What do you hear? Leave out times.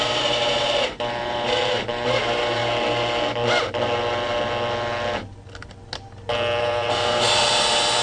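Makita cordless drill driving a starting tap into a drilled hole.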